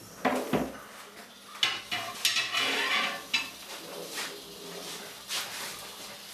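Long metal snake tongs clinking and scraping on a concrete floor and against a cabinet while being worked to pull a king cobra out: a series of sharp clinks and knocks, with a stretch of scraping around the middle.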